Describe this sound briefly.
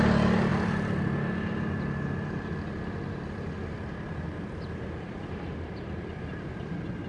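Road vehicles passing close by one after another, each a swell of engine and tyre noise that rises and fades.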